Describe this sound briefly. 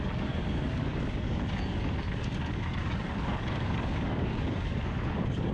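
Yamaha F6 portable outboard, a single-cylinder four-stroke, running steadily just after its first pull-start.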